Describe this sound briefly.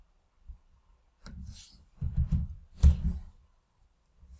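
Laptop keyboard and trackpad tapping and clicking: scattered keystrokes.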